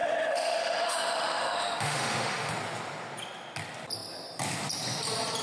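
Volleyball rally on an indoor court: several sharp smacks of the ball being struck and hitting the wooden floor, most of them in the second half, with players' voices.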